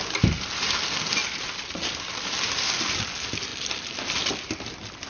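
Thin plastic produce bags crinkling as they are handled and pulled open, with a soft knock about half a second in.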